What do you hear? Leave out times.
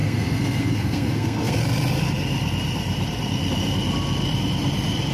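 Old GE diesel-electric locomotive's engine running steadily as it hauls a rake of passenger coaches slowly past.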